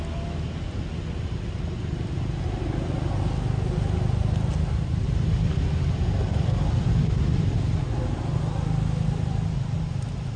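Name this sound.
vehicle engine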